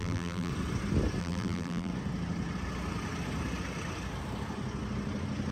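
A truck engine idling steadily, a low even hum, with a dull thump about half a second in.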